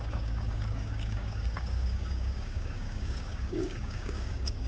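Vehicle engine idling with a steady low rumble that eases off about halfway through.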